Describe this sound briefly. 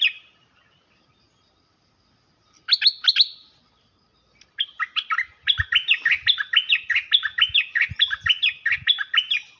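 Stripe-throated bulbul singing.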